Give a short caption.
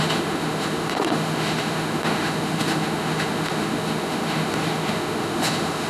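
A few sharp clicks and taps from hands working cord and a cardboard tube while tightening a knot.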